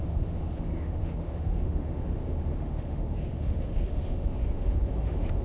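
Low, steady wind rumble on the microphone, with faint short bird chirps in the second half.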